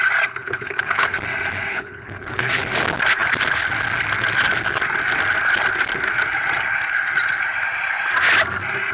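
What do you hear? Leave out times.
Mountain bike riding down a rocky trail: its knobby tyres crunch over loose stones and the bike rattles and knocks on the bumps, over a steady buzz.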